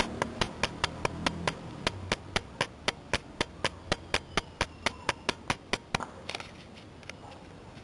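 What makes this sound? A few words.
bangs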